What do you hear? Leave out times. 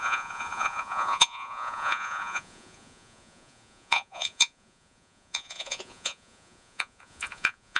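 Fingernails tapping and scratching on ribbed glass candle jars: quick, irregular taps with a couple of longer scraping stretches along the ribs.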